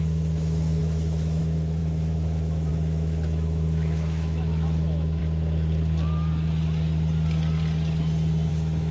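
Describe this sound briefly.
Miniature railway train running steadily along its track: a constant low engine drone from the locomotive, unchanging in pitch and level.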